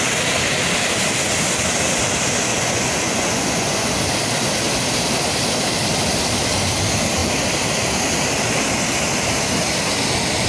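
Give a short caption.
Steady rush of river water at a weir, an even hiss-like roar with no breaks.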